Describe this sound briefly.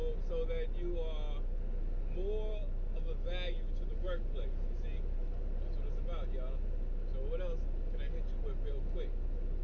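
Steady low rumble of engine and road noise inside a semi-truck's cab cruising at highway speed.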